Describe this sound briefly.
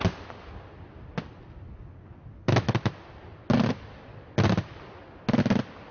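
Daytime fireworks.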